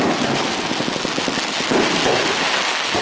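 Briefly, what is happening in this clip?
Fireworks show.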